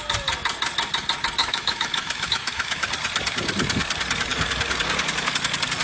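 Small engine of a homemade log motorcycle running, its exhaust beats coming several times a second at first, then quickening and running together from about three seconds in as the machine moves off.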